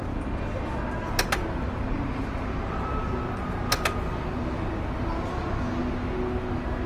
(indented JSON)
{
  "title": "Osaka northern downtown, Umeda district, in front of Hanshin deparment store - jammed bike rental machine",
  "date": "2013-03-31 18:20:00",
  "description": "jammed bike rental machine clicking as it's trying to release the bike",
  "latitude": "34.70",
  "longitude": "135.50",
  "altitude": "19",
  "timezone": "Asia/Tokyo"
}